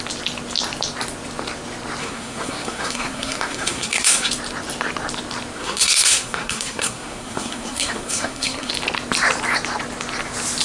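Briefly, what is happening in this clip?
Short-haired chihuahua gnawing a crispy dried duck knee treat: irregular crunching and cracking as it bites through the bone and cartilage.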